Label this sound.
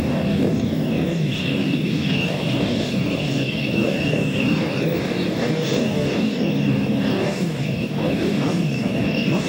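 motorcycle engine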